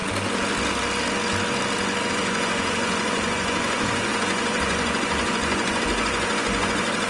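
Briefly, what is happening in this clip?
Electric hand mixer running at a steady speed, its twin beaters whipping egg whites in a ceramic bowl to stiff peaks.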